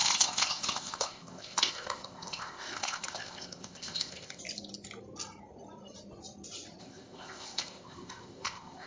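Watermelon sharbat poured from a jug into a stemmed wine glass: a splashing pour for about a second and a half, thinning into drips and small splashes, then a few light clicks of glass.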